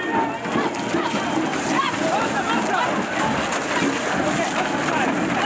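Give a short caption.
Many voices shouting over one another, with boots tramping and shuffling on gravel as a line of riot-shield troops advances.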